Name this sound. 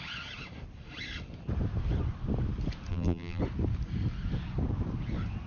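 wind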